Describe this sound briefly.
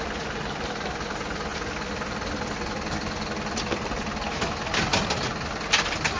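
A vehicle engine idling with a steady low hum under faint voices.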